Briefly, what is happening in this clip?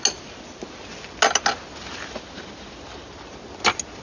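Scattered metallic clicks and clinks of a hand tool and small T27 Torx bolts being worked loose and handled.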